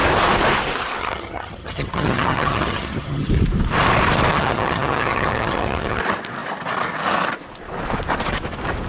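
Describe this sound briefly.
Skis scraping and carving over hard snow through a run of turns, with wind rushing over the microphone; the noise swells and fades over and over as the turns come.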